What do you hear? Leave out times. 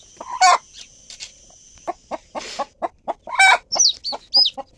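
Mother hen clucking to her chicks in runs of short, evenly spaced clucks, with a few much louder calls.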